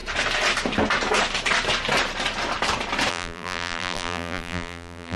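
Rustling and crinkling of packaging as hands rummage through a cardboard box, with scattered short crackles and knocks that ease off near the end.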